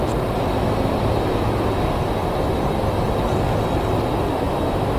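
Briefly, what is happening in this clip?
Jet engines of a Boeing 747-400F freighter running with a steady low rumble while the aircraft moves slowly along the ground. A faint thin high whine sits above the rumble.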